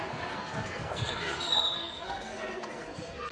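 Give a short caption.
Echoing sports-hall din of players' and spectators' voices during an indoor futsal match, with the thuds of the ball being kicked and bouncing on the hard floor.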